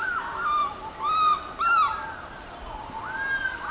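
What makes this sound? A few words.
crow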